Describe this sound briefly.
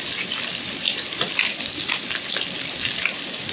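Fish pieces shallow-frying in oil in a pan on a Trangia alcohol stove: a steady sizzle with scattered small pops and crackles.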